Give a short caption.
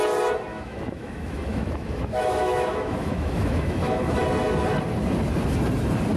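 CSX GP38-3 diesel locomotive blowing its air horn for a grade crossing in a series of blasts.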